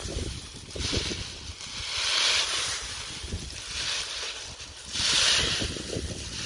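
Gusty wind buffeting the microphone with an uneven low rumble, rising twice into louder swells of rushing hiss.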